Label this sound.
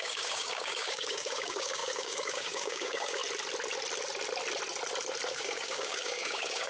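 pouring water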